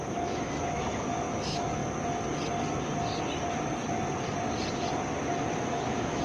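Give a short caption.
Outdoor ambience beside a railway line: a steady insect drone with short high chirps now and then, over a low steady rumble.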